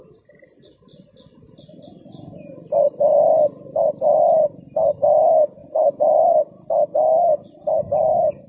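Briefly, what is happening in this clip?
Spotted dove cooing: a long run of short, evenly spaced coos.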